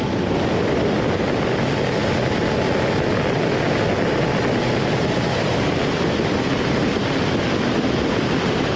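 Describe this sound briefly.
Aeronca L-16A light plane in flight: its small four-cylinder engine and propeller running steadily, heard under a loud, even rush of wind on an outside-mounted camera.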